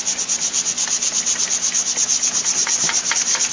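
Hand polishing of a metal saxophone mouthpiece's repaired bite plate: quick, even back-and-forth rubbing strokes, about eight or nine a second, bringing the filled tooth gouge to a shine.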